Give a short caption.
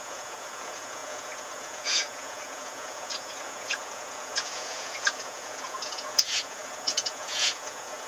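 Steady hiss.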